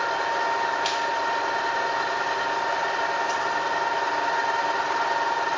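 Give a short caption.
Rebuilt Bridgeport milling machine's variable-speed head running with the spindle turning and the quill power feed working in reverse: a steady mechanical whine with a strong high tone.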